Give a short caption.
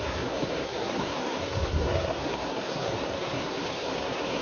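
Heavy rain pouring steadily onto banana leaves and trees, a dense even hiss, with a few brief low rumbles swelling up and fading.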